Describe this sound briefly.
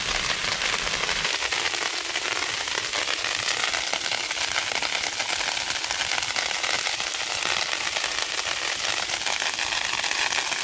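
Rain falling, with single drops heard as sharp ticks over a steady hiss.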